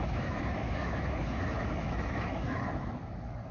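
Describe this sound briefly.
LNER Class 801 Azuma electric train passing the level crossing at speed.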